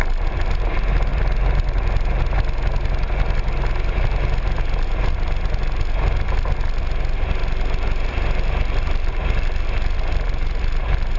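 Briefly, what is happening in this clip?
Piaggio MP3 three-wheeled scooter on the move: its engine runs steadily under a heavy low rumble.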